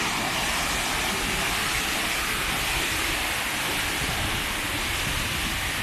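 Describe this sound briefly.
Ornamental fountain running: a steady rush of water from the fountain jets and the water cascading down tiered stone steps.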